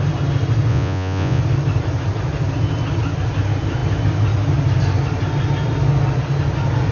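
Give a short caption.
Steady low hum that runs without change.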